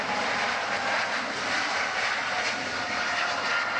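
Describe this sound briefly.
Boeing 777-300ER's twin GE90-115B turbofans at takeoff thrust as the airliner rolls, lifts off and climbs past.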